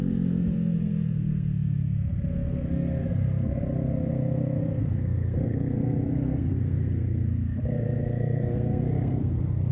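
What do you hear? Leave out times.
Kawasaki Ninja 400's parallel-twin engine heard from on board, its pitch rising and falling with the throttle as the bike is ridden round a twisty track.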